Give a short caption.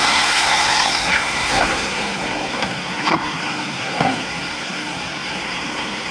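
Goodnature M-1 cold-press juicer's grinder running and shredding carrots and apple, a loud continuous grinding that shifts as pieces go through.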